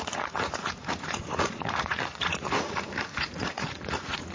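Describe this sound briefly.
Close-miked chewing of stir-fried thick glass noodles and beef brisket: wet, sticky mouth sounds with many small irregular clicks.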